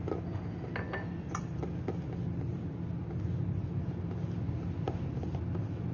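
A hand mixing flour, curd and oil in a stainless steel bowl, with scattered light clinks of the hand against the steel, over a steady low hum.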